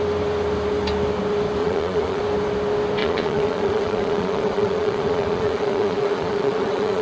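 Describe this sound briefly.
Barge machinery running steadily: an even mechanical hum with one constant mid-pitched whine over a broad rushing noise.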